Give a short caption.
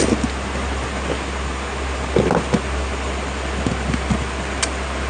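Scattered clicks, taps and light clatters of a disassembled smartphone's plastic frame and screen, a small phone and metal opening tools being handled and set down on a rubber work mat.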